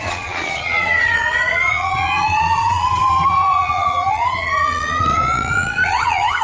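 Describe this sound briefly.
Several police sirens wailing at once, their tones rising and falling slowly and out of step with one another, over a low engine rumble.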